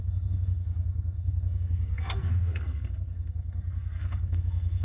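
Polaris RZR side-by-side's engine idling at a standstill, a steady low rumble.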